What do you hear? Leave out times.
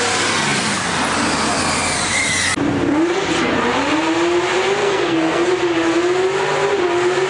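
A Mercedes-Benz E-Class estate drives by under throttle.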